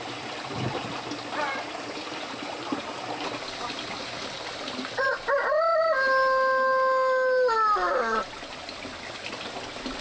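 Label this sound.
rooster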